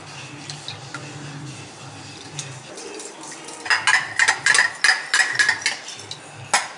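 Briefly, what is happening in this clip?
Kitchen dishes, pots and cutlery being handled.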